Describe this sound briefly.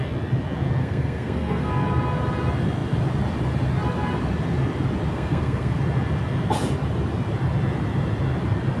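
Electric hair clippers buzzing steadily as they cut short hair.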